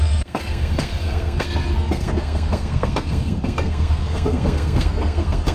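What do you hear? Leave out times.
Passenger train of LHB coaches running on the rails, heard from an open coach doorway: a steady low rumble with the clatter and clicks of the wheels over the track.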